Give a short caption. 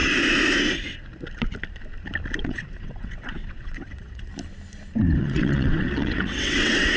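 Scuba diver breathing through a regulator underwater.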